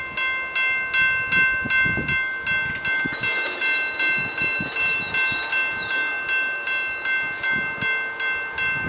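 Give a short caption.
Railroad grade-crossing bell ringing in rapid, evenly spaced strokes while the crossing gates lower.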